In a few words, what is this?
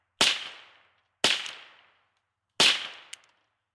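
rifle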